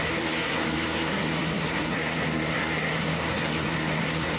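Can-Am Maverick X3's turbocharged three-cylinder engine idling steadily during a run-up to check for overheating. The owners suspect an overheating fault that has hurt the turbo.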